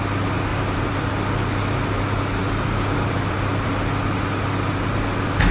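Steady low hum and hiss of room background noise, with a single sharp click shortly before the end.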